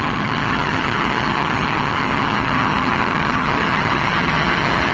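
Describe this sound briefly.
City buses with engines running, one idling at the stop and others moving off and driving past.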